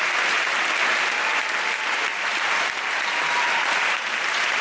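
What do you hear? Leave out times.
Large theatre audience applauding: dense, continuous clapping that holds steady throughout.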